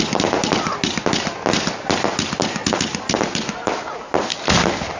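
Aerial fireworks bursting: a dense, irregular string of sharp pops and bangs, several a second and of varying loudness.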